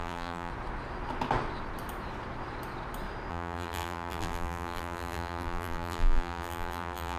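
A few sharp clicks from working at a computer, the loudest about one and a half seconds in and again near the end, with smaller ones between, over a steady low hum.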